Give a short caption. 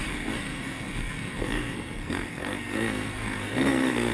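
Yamaha YZ450F four-stroke single-cylinder motocross engine heard from the onboard camera, revving hard with its pitch rising and falling as the throttle opens and shuts.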